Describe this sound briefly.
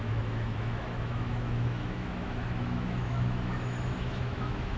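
Street traffic noise: vehicle engines running with a steady low hum under a general city din.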